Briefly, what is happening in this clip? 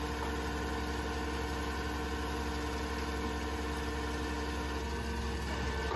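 Leach Sanicruiser rear-loader garbage truck running steadily while a container is held tipped over the hopper. Its hum carries several steady whining tones that shift to new pitches a few times, with a few metallic clanks.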